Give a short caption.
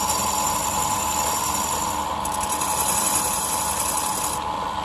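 Wood lathe running with a steady motor hum while sandpaper is held against the spinning wooden workpiece, giving a constant rubbing hiss.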